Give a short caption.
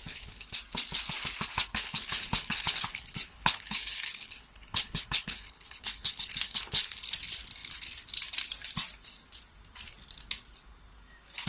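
Dozens of empty two-piece hard capsules rattling and sliding across an acrylic capsule-filling plate, shaken in several bursts to settle them into its holes.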